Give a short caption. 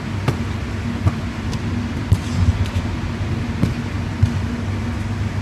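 A footvolley ball being struck in a passing and attacking drill.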